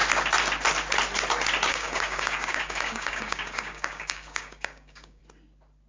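Audience applauding, the clapping dense at first, then thinning out and dying away over about five seconds.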